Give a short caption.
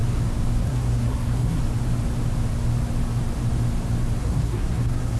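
Steady low hum with a faint hiss: room background noise, with no distinct strokes standing out.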